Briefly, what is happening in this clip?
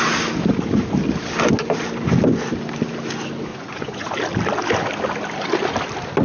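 Canoe paddling: a paddle dipping and splashing in lake water with a few sharp knocks, and wind buffeting the microphone.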